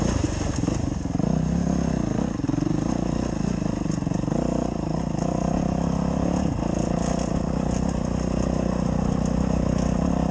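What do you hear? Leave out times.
Dirt bike engine running continuously under load, its revs rising and falling as the throttle opens and closes.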